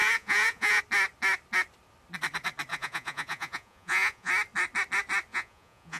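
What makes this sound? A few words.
duck call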